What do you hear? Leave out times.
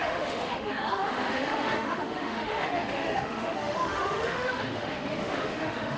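Crowd chatter: many people talking at once in a steady babble of overlapping voices.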